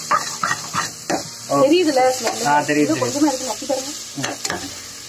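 Onions and chilli masala sizzling as they fry in an aluminium pressure cooker, stirred and scraped with a metal spatula that knocks against the pot's sides.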